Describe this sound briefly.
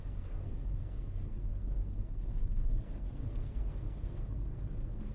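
Steady low road and engine rumble heard from inside a moving car.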